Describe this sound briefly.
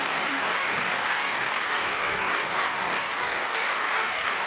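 Audience applauding.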